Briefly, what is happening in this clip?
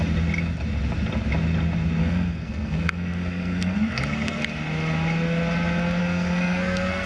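Enduro stock car's engine heard from inside the stripped cockpit at racing speed. It climbs in pitch under throttle and drops off several times.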